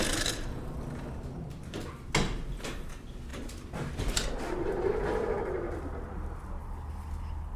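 Glass entrance doors being pushed open by their push bars, with a few sharp clacks of the bar and latch, about one and a half and three and a half seconds in. Once outside, a low steady rumble of wind on the microphone.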